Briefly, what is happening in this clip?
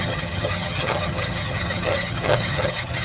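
Metal meat grinder running steadily with a constant hum, crunching colourful cookie sticks in its auger, with many small crackles and clicks from the breaking cookies.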